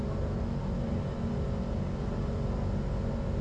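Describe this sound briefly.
Steady hum and rumble inside the carriage of a Singapore MRT Circle Line train standing at a station platform, with several steady tones from its onboard equipment.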